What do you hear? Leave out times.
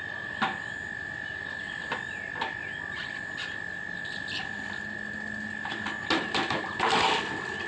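Mountain bike being wheeled and ridden off across a tiled porch.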